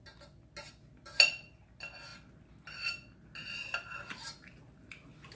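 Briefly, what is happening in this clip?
A metal spoon clinking and scraping against a stainless steel bowl while eating.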